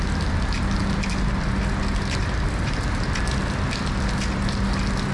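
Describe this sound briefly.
Steady rain falling on wet paving, with many separate drops ticking close by over a low rumble.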